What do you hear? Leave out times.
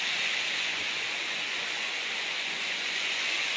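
Heavy rain and strong wind in a storm: a steady rushing hiss.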